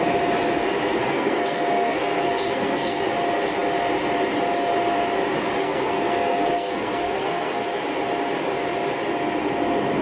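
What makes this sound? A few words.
gas burner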